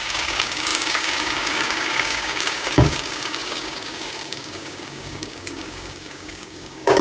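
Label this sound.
frying food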